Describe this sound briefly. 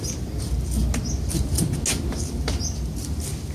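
Low, indistinct murmur of people greeting one another, with scattered sharp clicks and a few short, high chirps.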